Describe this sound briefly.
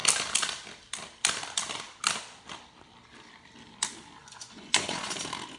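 Beyblade Burst spinning tops battling in a bowl.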